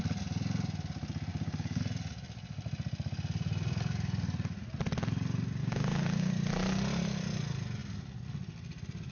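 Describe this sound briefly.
Classic trials motorcycle engine running at low revs over rocky ground.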